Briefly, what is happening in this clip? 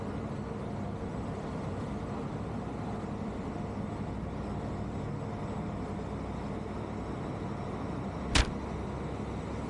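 Steady, loud mechanical rumble and hum inside a ferry's enclosed vehicle deck, from ship machinery, ventilation and vehicles.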